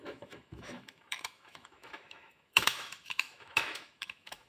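Light metal clicks, taps and scrapes as a flat blade pries at the lock ring inside a bicycle dynamo's housing. The sharpest clicks come about three and four seconds in.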